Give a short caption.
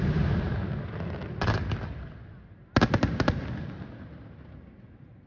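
Daytime fireworks display: aerial smoke shells bursting overhead with sharp bangs and rolling echoes.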